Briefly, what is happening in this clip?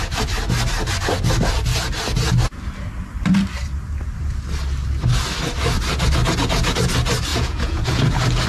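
Shop rag rubbing back and forth on a car's bare steel floor pan, wiping on a rust remover that takes the surface rust right off.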